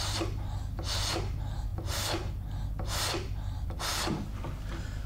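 Rescue breaths blown mouth-to-mouth into a child CPR training manikin: five short rushes of breath about a second apart, over a faint steady low hum.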